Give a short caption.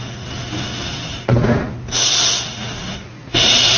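Three soft puffs of breath blown through a straw to push wet acrylic paint across a canvas, each a brief hiss of air.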